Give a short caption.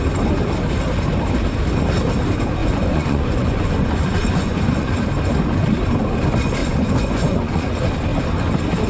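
Alishan Forest Railway narrow-gauge train running along the track, a steady noise of wheels on rails and the train's motor.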